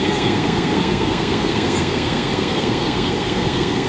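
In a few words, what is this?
birds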